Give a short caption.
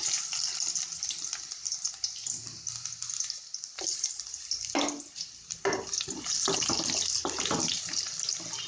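Sliced onions sizzling in hot oil in a kadhai, a steady hiss with many small pops and crackles.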